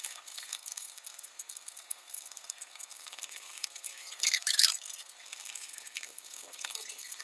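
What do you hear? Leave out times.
Fast-forwarded timelapse sound of work on a camera crane: a rapid patter of small clicks and squeaky chirps.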